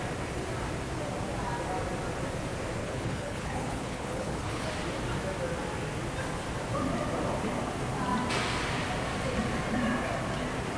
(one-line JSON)
{"title": "Ascolto il tuo cuore, città. I listen to your heart, city. Several chapters **SCROLL DOWN FOR ALL RECORDINGS** - Night with Brian Eno video in background in the time of COVID19 Soundscape", "date": "2020-11-11 22:41:00", "description": "\"Night with Brian Eno video in background in the time of COVID19\" Soundscape\nChapter CXL of Ascolto il tuo cuore, città. I listen to your heart, city\nWednesday November 11th 2020. Fixed position on an internal terrace at San Salvario district Turin, fifth day of new restrictive disposition due to the epidemic of COVID19.\nOn the terrace I was screening video “Brian Eno - Mistaken Memories Of Mediaeval Manhattan”\nStart at 10:41 p.m. end at 11:06 p.m. duration of recording 25’05”", "latitude": "45.06", "longitude": "7.69", "altitude": "245", "timezone": "Europe/Rome"}